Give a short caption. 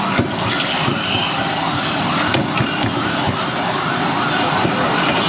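Hot oil sizzling steadily as a large piece of dough deep-fries in a big iron kadai, with a few sharp clicks.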